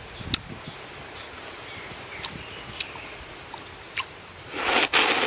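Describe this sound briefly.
A man eating a grilled mussel straight from the shell: a few small clicks.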